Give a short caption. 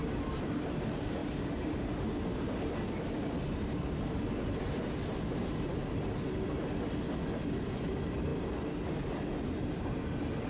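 Empty Norfolk Southern coal hopper cars rolling past at close range: a steady rumble and clatter of steel wheels over the rails, with faint wheel squeal now and then.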